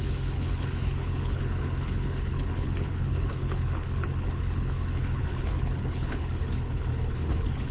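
Steady low road and engine rumble of a car driving on a wet street, heard from inside the cabin, with scattered light ticks over it.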